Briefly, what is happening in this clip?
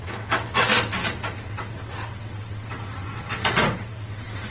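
A few short knocks and clicks from handling things at the TV stand.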